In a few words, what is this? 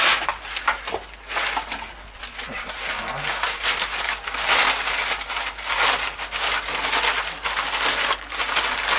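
paper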